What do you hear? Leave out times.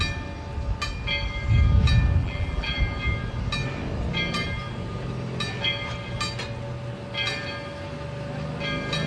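Virginia & Truckee No. 25 steam locomotive sounding two long blasts on its steam whistle, several notes at once.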